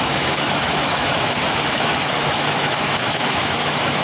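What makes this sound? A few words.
rain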